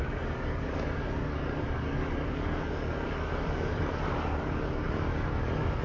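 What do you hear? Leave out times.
Motor scooter engine running at a steady, even speed while riding along a road.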